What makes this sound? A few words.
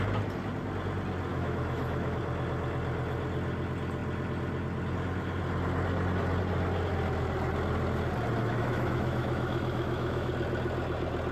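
tractor engine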